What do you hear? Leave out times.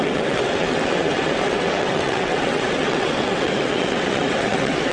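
Glider's takeoff roll on aerotow: a steady low rumble of the wheel running over the ground, with the tow plane's engine ahead.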